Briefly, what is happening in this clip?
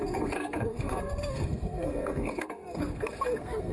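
A woman and a man laughing loudly on a swinging slingshot ride, with wind rushing and buffeting over the capsule-mounted camera's microphone.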